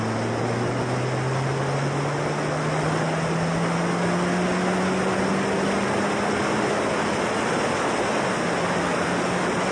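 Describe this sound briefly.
Formula Silverstone single-seater's 1.6-litre Ford Duratec four-cylinder engine under way, heard onboard through loud wind rush on the microphone.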